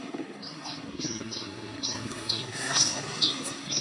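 A small bird chirping repeatedly: short high chirps, each falling in pitch, about two a second, starting about half a second in.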